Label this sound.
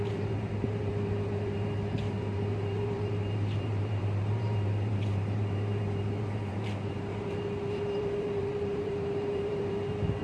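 machinery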